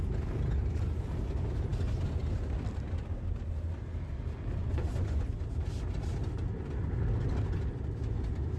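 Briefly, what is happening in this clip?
Steady low rumble of a car in motion, engine and road noise heard from inside the cabin.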